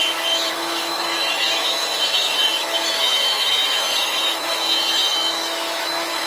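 CNC router spindle running with a steady whine while its end mill cuts part outlines through a wood sheet.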